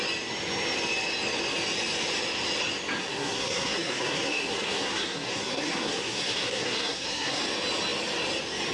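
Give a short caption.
Angle grinders running against steel pipe: a steady loud whir with a high whine that rises and falls in pitch again and again as the discs are loaded.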